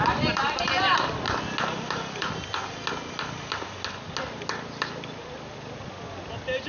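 One person clapping hands in a steady run of about three claps a second, slowing and fading out over about five seconds. Voices call out at the start and again near the end.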